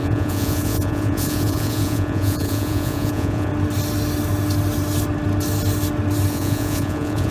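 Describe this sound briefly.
Wood lathe running with a steady hum while hand-held abrasive paper sands a spinning wooden drawer knob, a rubbing hiss that keeps coming and going as the paper is pressed on and eased off.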